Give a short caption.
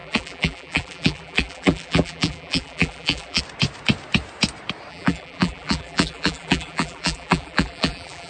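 Hatchet chopping a dry pear-wood branch held on a log chopping block, roughing out a carved fork blank.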